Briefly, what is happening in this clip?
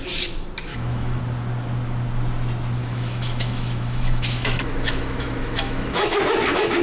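Wood being shaped by hand.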